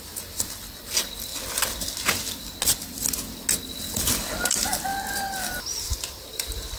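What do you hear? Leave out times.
Scattered faint clicks and rustles.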